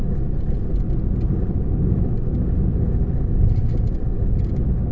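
Steady road and engine rumble heard from inside a car cruising at highway speed, deep and even throughout.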